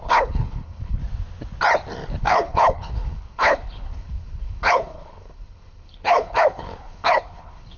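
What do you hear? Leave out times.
Small dog barking repeatedly: about a dozen short, sharp barks at uneven intervals, sometimes two in quick succession.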